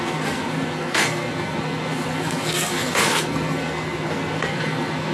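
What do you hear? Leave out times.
A cardboard box of plastic wrap being handled and tipped.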